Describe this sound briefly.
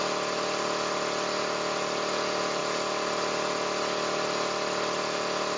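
Air compressor running steadily as a truck tire is filled through a handheld inflator chuck on the valve stem.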